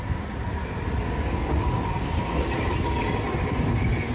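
Iyotetsu Moha 50-type streetcar running along street track and passing close by. The rumble of wheels on rail grows louder as it nears, with a steady tone underneath and a few short wheel squeaks in the second half.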